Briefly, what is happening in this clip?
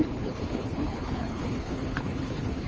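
Steady low background rumble.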